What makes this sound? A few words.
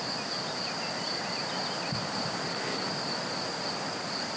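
cricket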